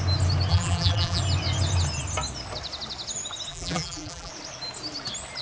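Small birds chirping in quick repeated trills, with a low steady hum that stops about two seconds in. A wooden spoon stirs thick, cooked grated carrots in an aluminium pot, with a sharp knock about three and a half seconds in and another near the end.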